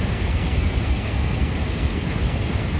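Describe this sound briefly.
Floodwater rushing over a reservoir dam's spillway: a steady, loud roar of water, heaviest in the low range, as the reservoir runs above its maximum capacity.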